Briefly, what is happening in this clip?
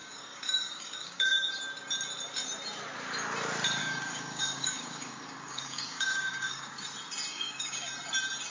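Irregular metallic clinking and jingling over outdoor road noise.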